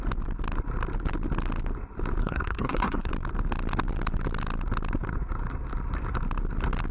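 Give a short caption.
Riding noise picked up by a mountain bike's action camera: a steady low wind rumble on the microphone, with constant small rattles and clicks from the bike jolting over dirt and gravel.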